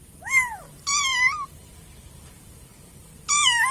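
Kittens mewing: three high mews, a short arched one about half a second in, a longer one about a second in, and another near the end.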